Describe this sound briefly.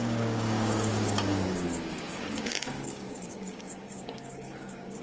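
Sharp metallic clicks and clinks from a steel roller chain and welding rod on a steel plate, with spells of stick-welding arc crackle as the chain is tack-welded to the plate.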